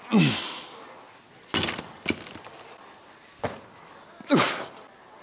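Barbell snatches from lifting blocks: a heavy thud as the lifter catches the bar overhead about half a second in, sharp knocks of the loaded barbell being set back on the blocks around two seconds in, and a second, louder catch thud a little after four and a half seconds.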